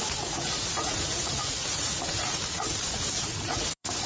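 Cashews, garlic cloves and ginger sizzling in butter in a non-stick pan, stirred with a wooden spatula that clicks and scrapes against the pan now and then. The sound drops out for an instant near the end.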